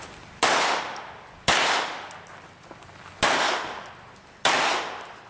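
Four pistol shots, irregularly spaced a little over a second apart, each sharp crack trailing off over about a second.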